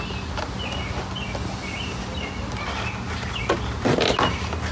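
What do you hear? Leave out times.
Scattered light clicks and knocks of a vinyl siding outside-corner piece being pressed by hand into the siding channels.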